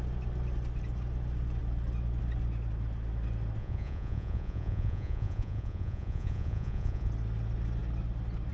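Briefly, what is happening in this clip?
Farm truck's engine heard from inside the cab while driving slowly.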